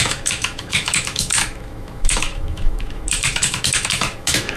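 Typing on a computer keyboard: irregular runs of quick key clicks, with a short pause about two seconds in.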